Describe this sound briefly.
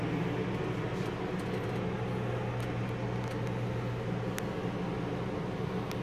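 Camper's air conditioner running with a steady hum of its fan and compressor, cooling the cabin.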